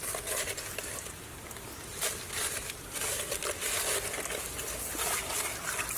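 Wet crackling and tearing as hands pull strips of fat and membrane out of the inside of a gutted pig carcass, with many small clicks and a brief lull about one and a half seconds in.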